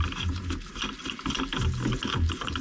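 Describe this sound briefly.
Ratchet wrench clicking in quick, irregular runs as it tightens the bolt of a makeshift bolt-and-washer press, drawing the wheel hub into a new rear hub bearing.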